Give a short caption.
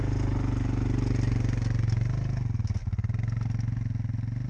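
Dirt bike engine idling steadily, a Kymco quad's engine beside it, the combined engine sound slowly getting quieter.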